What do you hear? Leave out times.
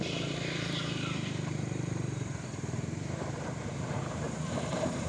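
Mitsubishi L300 pickup's engine running under load as it crosses a rough gravel road, mixed with the engines of motorcycles close by.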